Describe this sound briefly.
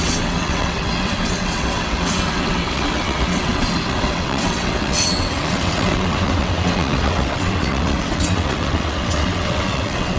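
A long freight train's cars rolling steadily past: a continuous rumble of wheels on rail, with scattered sharp clacks from wheels over joints and faint high wheel squeal.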